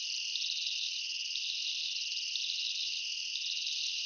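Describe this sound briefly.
Chorus of insects: a high, shrill drone with an even pulsing layered just above it.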